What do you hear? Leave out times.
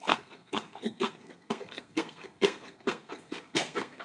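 Close-miked eating of noodles.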